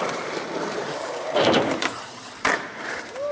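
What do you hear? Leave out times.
Skateboard rolling on a smooth skatepark surface, with many sharp, irregular clacks of the board's tail and wheels hitting the ground as tricks are popped and landed.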